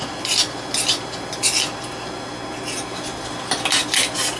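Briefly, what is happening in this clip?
Metal razor blade scraper scraping old silicone caulk out of the seam between a shower wall and floor.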